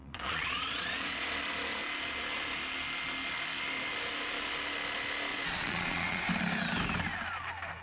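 Electric power tool motor spinning up with a rising whine, running steadily for about six seconds, then winding down with a falling whine and stopping.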